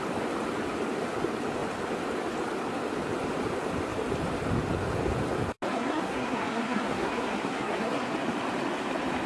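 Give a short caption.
Shallow rocky stream rushing and splashing over stones in a steady wash of water noise.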